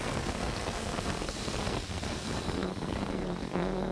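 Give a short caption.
3DR Solo quadcopter's electric motors and propellers humming steadily, heard from the camera on board, with a faint high whine and a pitch that wavers slightly as the drone manoeuvres. Wind noise rushes on the microphone.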